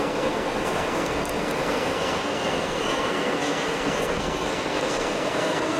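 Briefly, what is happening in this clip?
R160 subway train running at speed through a tunnel, heard from the front cab window: a steady rumble of wheels on rail.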